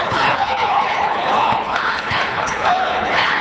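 Basketball game on a hardwood court: rubber-soled sneakers squeaking many times in quick succession as players cut and drive, with the ball dribbled and voices in the arena underneath.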